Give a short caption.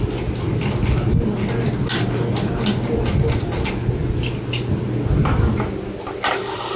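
Irregular light clicks and taps of small plastic and metal parts being handled as a fan is taken off a graphics card's cooler.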